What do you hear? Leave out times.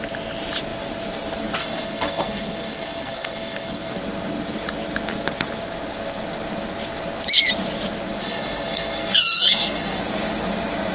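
Young kitten mewing.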